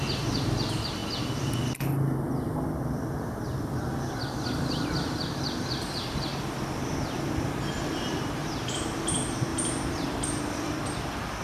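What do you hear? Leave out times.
Birds calling.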